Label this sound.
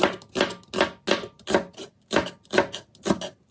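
knife chopping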